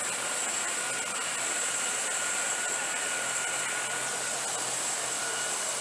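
Bell 212 helicopter running on the ground with its rotors turning: a steady turbine whine over the roar of the rotors and engines.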